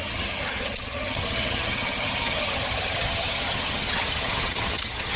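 A 1997 Suzuki Sidekick's four-cylinder engine running at low speed as the 4x4 crawls through tall grass, a steady low rumble under a hiss of brushing vegetation, with a couple of sharp snaps.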